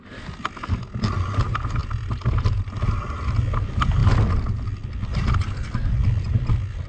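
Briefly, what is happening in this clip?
Mountain bike ridden over a rough trail: wind rumbling on the microphone, the bike rattling and clicking over bumps, and a whirring that comes and goes.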